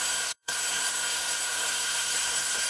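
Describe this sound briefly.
DeWalt router on a Lowrider2 CNC spinning a 1/8" upcut bit through 1/4" aluminium plate, a steady high whine with cutting hiss.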